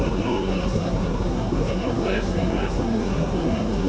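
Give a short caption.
Steady engine and road drone heard from inside a moving vehicle's cabin.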